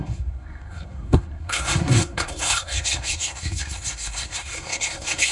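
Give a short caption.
A large curved fish-cutting knife being sharpened on a flat sharpening stone.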